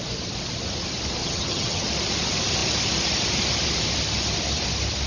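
Steady outdoor background hiss with a low rumble underneath, and no clear sound from the puppies.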